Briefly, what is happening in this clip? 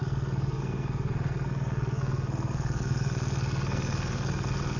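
A motor boat's engine running steadily and loudly.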